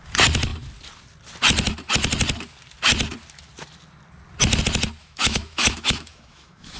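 Airsoft gun firing several short bursts of rapid shots, each burst lasting well under half a second, with brief pauses between them.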